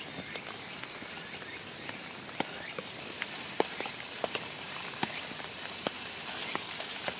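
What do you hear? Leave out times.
A steady, high-pitched chorus of insects, with scattered sharp ticks throughout.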